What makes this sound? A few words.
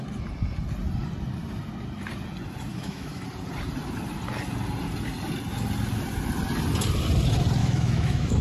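motorcycle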